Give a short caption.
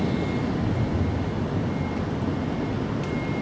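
Steady rumble of road traffic, the constant background of an urban street.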